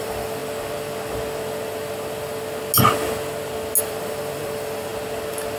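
Two short computer-mouse clicks about a second apart over near-silent room tone with a faint steady hum.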